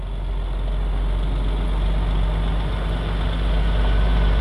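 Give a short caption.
Heavy diesel truck engine running steadily with a deep low rumble.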